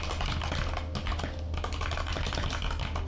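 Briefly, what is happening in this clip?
Fast typing on a computer keyboard.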